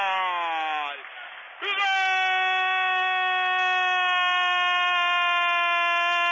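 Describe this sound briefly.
A football commentator's drawn-out shouted goal cry, 'gooool', held in long loud notes whose pitch slides downward.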